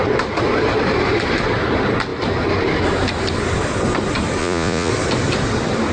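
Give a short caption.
Electric narrow-gauge tramcar rolling along the rails.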